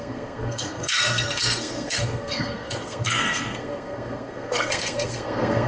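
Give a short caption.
Steel argon gas cylinder clinking and knocking against its metal hand truck as it is rocked and shifted into place.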